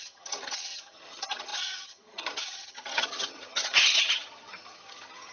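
Handheld cordless power tool run in a string of short bursts while backing out the bolts that hold the splash shield and brackets to the car's underside. It stops after about four seconds, with a sharp knock about four seconds in.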